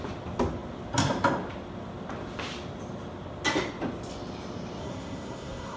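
A few faint, scattered knocks and clicks, about half a dozen, of things being handled off to the side in a kitchen, such as a cupboard or drawer and dishes.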